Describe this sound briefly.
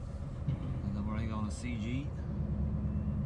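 Scania S650 V8 truck engine running steadily under light load, heard from inside the cab while driving slowly.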